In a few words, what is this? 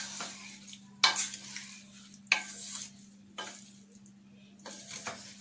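stirring pot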